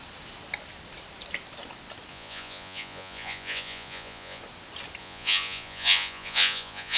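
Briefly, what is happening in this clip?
Dog lapping water from a stainless steel bowl.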